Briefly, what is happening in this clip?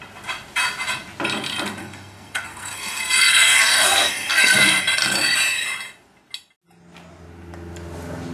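Small steel bolts clicking against an aluminium rail.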